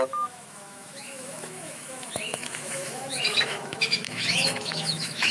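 Hooded siskin twittering and chirping in short, quick notes that grow busier in the second half, after a short loud pitched sound just after the start.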